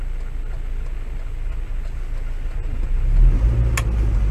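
Low, steady car engine rumble recorded by a dashcam, swelling a little after halfway as a car passes. Two sharp clicks come about three and a half seconds in, then the sound cuts off suddenly.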